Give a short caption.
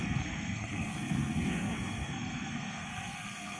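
Crickets and other night insects chirping steadily in a regular pulsing pattern.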